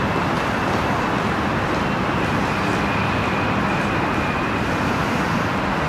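Steady city traffic noise, an even hum of road traffic, with a faint thin high whine for a couple of seconds about halfway through.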